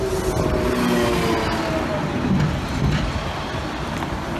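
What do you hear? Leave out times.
City street traffic: a steady wash of bus, taxi and car engines and tyres.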